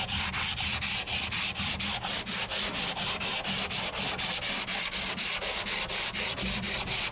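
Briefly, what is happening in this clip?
Hand sanding block with sandpaper rubbed back and forth over body filler on a truck cab panel, in quick, even rasping strokes.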